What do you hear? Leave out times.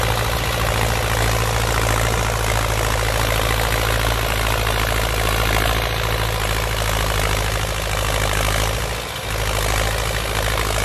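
Old Belarus MTZ tractor's diesel engine running steadily under load as it pulls a rotary tiller through the soil, with a strong low hum.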